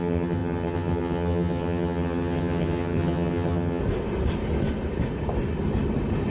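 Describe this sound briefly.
Indian Railways passenger coaches rolling past close by as the diesel-hauled train accelerates hard: a steady rumble with the wheels clicking over rail joints.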